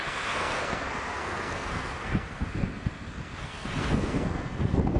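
Road traffic passing along a street, with wind buffeting the microphone in gusts that grow stronger about halfway through.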